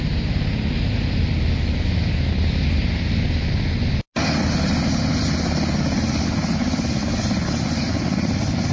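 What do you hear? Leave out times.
UH-60 Black Hawk helicopter flying overhead, its rotor and twin turboshaft engines running steadily.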